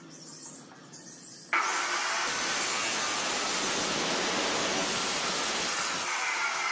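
Abrasive chop saw starts up about one and a half seconds in and grinds through square steel pipe: a loud, steady hissing grind with a faint high whine, which stops abruptly near the end. Before it, light clicks of the pipe being set in the clamp.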